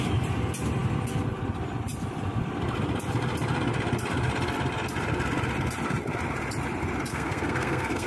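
KAI CC 204 diesel-electric shunting locomotive's engine running with a steady low rumble as the locomotive rolls slowly away along the track.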